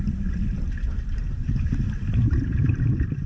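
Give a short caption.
A scuba diver breathing through a regulator, heard underwater.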